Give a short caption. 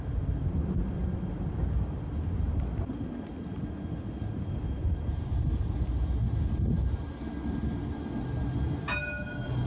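Alstom Citadis 302 tram passing close by on street track: a steady low running rumble with a faint high whine.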